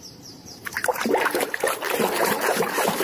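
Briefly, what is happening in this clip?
Hand swishing and sloshing plastic toy animals through a basin of muddy water to wash them.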